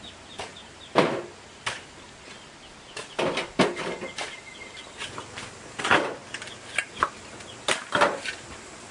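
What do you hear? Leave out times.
Irregular knocks and strikes of hand-tool work on wood, a few of them loud, spaced unevenly through the stretch.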